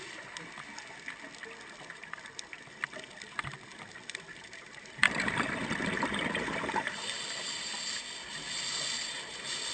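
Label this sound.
scuba bubbles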